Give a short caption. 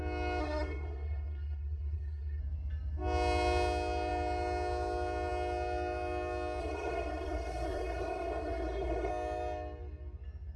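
Diesel locomotive's multi-chime air horn sounds a short blast.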